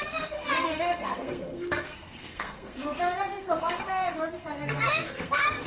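Chatter of several people talking, children's voices among them.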